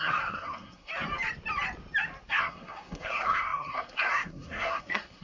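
A pack of rabbit hounds baying while running a rabbit's trail: a steady string of short cries, about two or three a second, with a longer wavering bawl about midway.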